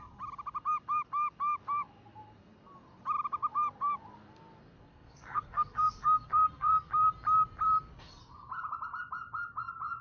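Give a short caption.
Female zebra dove (perkutut) calling for a male: short runs of rapid, stuttering coos, each a quick train of pulses, repeated again and again with brief gaps.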